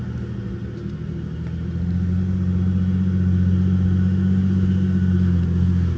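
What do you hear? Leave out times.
Jeep Gladiator's engine pulling at low speed over a dirt trail, heard from inside the cab as a steady low drone.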